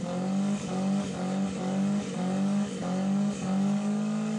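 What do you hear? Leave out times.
Nissan 240SX engine run at high revs during a burnout, its rear tyres spinning.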